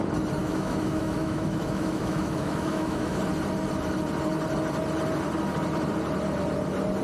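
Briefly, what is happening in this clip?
970 hp John Deere 9900i self-propelled forage harvester running under load while chopping standing maize, heard close to its header: a loud, steady machine din with a constant whine.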